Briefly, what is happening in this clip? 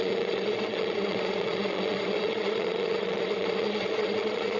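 DJI Flamewheel F450 quadcopter's brushless motors and propellers droning steadily, heard from the camera on board, the pitch wavering slightly as the throttle changes.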